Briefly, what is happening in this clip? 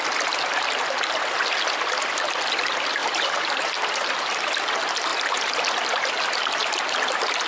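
Small paludarium waterfall running steadily, water trickling over rocks.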